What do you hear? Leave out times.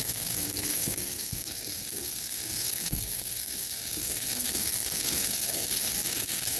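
Bacon-wrapped meatloaf patties frying in hot grease in a skillet, a steady crackling sizzle.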